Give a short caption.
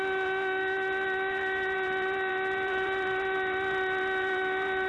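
Radio-controlled model plane's motor and propeller, recorded from a camera on board.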